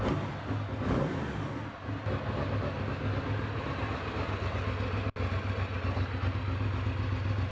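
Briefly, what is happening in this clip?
2005 Ducati Monster 620's air-cooled L-twin: a quiet steady hum at key-on.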